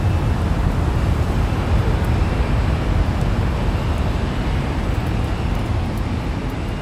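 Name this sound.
jet aircraft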